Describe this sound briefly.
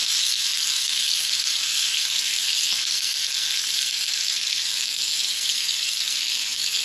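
Porterhouse steak sizzling in olive oil and butter in a hot cast iron skillet: a steady frying hiss with a few small pops of spattering fat.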